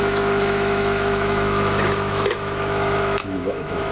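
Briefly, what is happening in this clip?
Nescafé Dolce Gusto capsule coffee machine's pump humming steadily as it dispenses a milky drink into a glass cup.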